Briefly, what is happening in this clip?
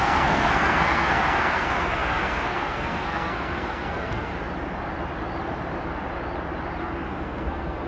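Boeing 757 freighter's jet engines running at taxi power.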